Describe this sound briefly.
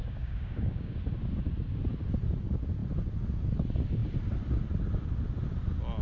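Wind rushing over the microphone of a camera on a selfie stick during a tandem paraglider flight: a loud, continuous low buffeting rumble that rises and falls without pause.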